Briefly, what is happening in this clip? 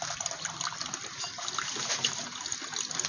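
Steady trickle of running water, with scattered small clicks throughout.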